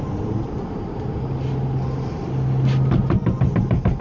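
A quick run of about a dozen sharp knocks, some eight a second, over the steady low hum of a car's cabin with the engine running.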